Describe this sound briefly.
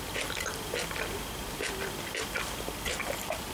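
A person chewing mouthfuls of crab-stick salad, with scattered soft clicks from the mouth and the fork scooping on the plate.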